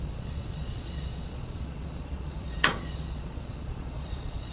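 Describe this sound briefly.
Steady high-pitched insect chirring in woodland.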